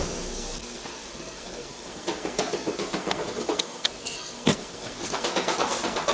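Ratchet wrench clicking as a fastener is tightened, with scattered metallic knocks and one sharper knock about four and a half seconds in. The clicking then settles into a quick, even run of several clicks a second.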